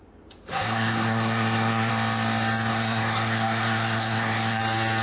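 Electric booster pump switched on by radio, running with a steady buzzing hum under the hiss of misting nozzles spraying. It starts about half a second in, just after a faint click, and cuts off suddenly near the end.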